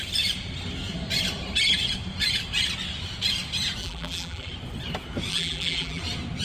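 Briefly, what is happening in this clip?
A flock of small green parrots calling in harsh, repeated squawks, many short calls overlapping one another.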